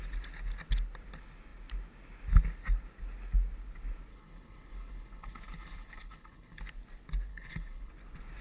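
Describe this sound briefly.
Wind rumble on a helmet camera's microphone with the rattle and clatter of a hardtail mountain bike riding fast down a rough dirt trail, broken by sharper knocks from bumps.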